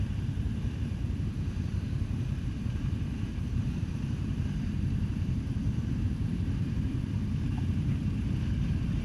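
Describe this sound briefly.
A motorcycle on the move.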